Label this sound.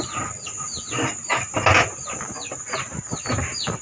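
chick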